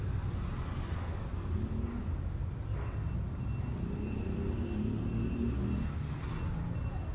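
City road traffic: cars and other vehicles passing with a steady low rumble. A thin, steady high whine joins about two and a half seconds in.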